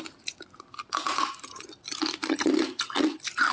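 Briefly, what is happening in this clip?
Hard, frosted chunks of ice being bitten and chewed close to the microphone: sharp crunching and cracking in quick runs, with short pauses between bites.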